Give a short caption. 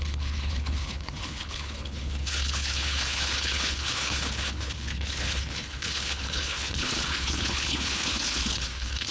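Plastic bags crinkling and rustling as a cooler is unpacked and repacked, loudest in two long stretches, over a steady low rumble.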